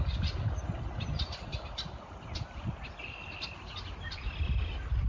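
Small birds chirping: many short high calls, a brief held whistle about two and a half seconds in and a cluster of calls near the end, over a low rumble that swells at the start and again near the end.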